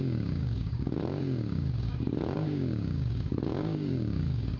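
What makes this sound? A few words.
motorcycle exhaust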